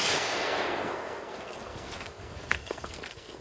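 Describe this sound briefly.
Four shotgun shots, each trailing a long echo that dies away slowly.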